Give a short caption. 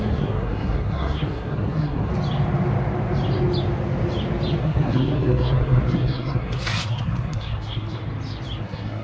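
Small birds chirping in quick, repeated short notes over a steady low rumble.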